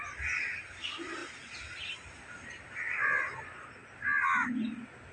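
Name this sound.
crow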